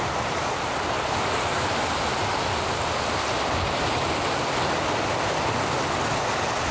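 Steady wash of sea surf breaking on rocks, with wind gusting on the microphone as a low rumble.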